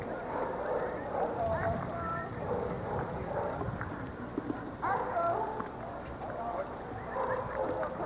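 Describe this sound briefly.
Indistinct voices of several people talking, with dog noises mixed in.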